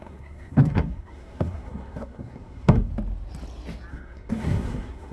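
Several knocks and clunks of gear being handled on the floor of a horse trailer, the heaviest a dull thud about two and a half seconds in, then a shuffling rustle near the end.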